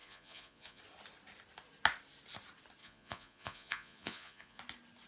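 Crochet hook being pushed and worked through the punched holes of a paper plate to widen them: a string of irregular sharp clicks and scratchy paper sounds, the loudest about one and a half seconds in.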